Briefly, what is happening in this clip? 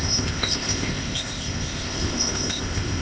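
John Deere 550K crawler dozer's diesel engine running steadily while it pushes dirt, with scattered short metallic squeaks from its steel tracks.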